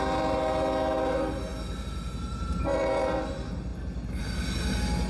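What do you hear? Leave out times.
Union Pacific freight locomotive's air horn sounding a several-note chord in the grade-crossing pattern: long, long, short, long.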